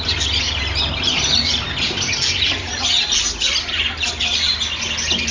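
Many small caged birds chirping together, a dense, continuous twittering with no pauses.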